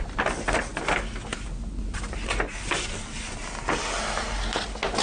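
A large folded A1 paper poster being unfolded by hand, its paper rustling and crackling in irregular sharp crinkles.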